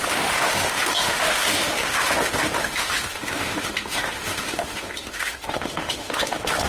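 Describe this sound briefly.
Water splashing as a bagful of large climbing perch (koi fish) tumbles out of a plastic bag into a metal bowl of water.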